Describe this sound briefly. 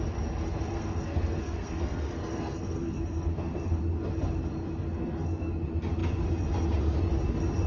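Interior running sound of a Hankai Tramway streetcar with nose-suspended (吊り掛け) traction motors: a steady motor-and-gear hum over a heavy low rumble, with the wheels clicking over rail joints.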